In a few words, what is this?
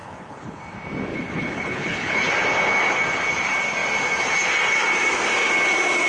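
jet airliner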